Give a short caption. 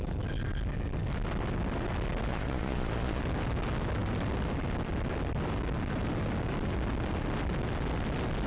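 Open-deck thrill-ride speedboat running at speed: a loud, steady rush of wind on the microphone over the boat's engines and water.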